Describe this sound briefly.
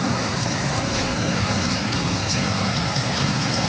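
Chicken skins deep-frying in oil: a steady sizzle with scattered sharp crackles and pops.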